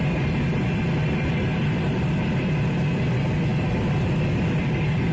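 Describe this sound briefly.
Freight wagons of a long goods train rolling past close by: a steady, loud noise of steel wheels running over the rails, with no break or change.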